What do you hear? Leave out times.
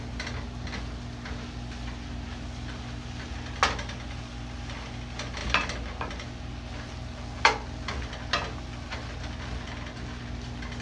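Wooden spoon stirring and scraping stir-fried vegetables in a stainless steel pan while they sizzle.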